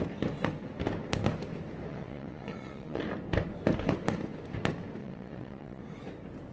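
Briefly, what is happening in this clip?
A large fireworks display.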